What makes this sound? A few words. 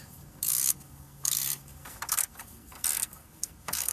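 ratchet wrench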